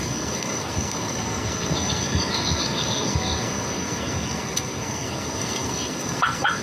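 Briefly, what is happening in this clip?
Turkey yelping in sharp, evenly spaced notes: a short run of about four.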